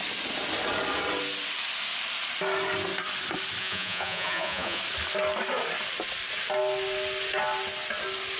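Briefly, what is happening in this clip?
Chopped vegetables sizzling in hot oil in a large metal pot, stirred with a long metal spatula that scrapes and clinks against the pot, some of the scrapes squealing.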